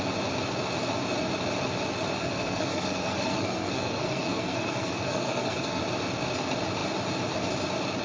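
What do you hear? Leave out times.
Steady, unchanging hum with a hiss over it and a few faint steady tones. No bird calls stand out.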